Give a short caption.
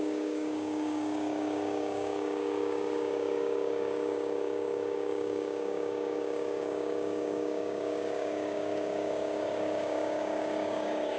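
Rite 750 Earthquake four-wheel-drive tractor's diesel engine working under load as it pulls a 20-bottom moldboard plow.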